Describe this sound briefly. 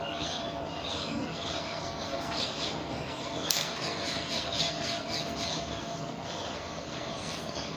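Small birds chirping in quick, short repeated calls.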